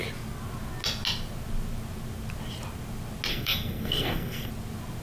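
Three pairs of sharp clicks, about two seconds apart, over a faint steady room hum.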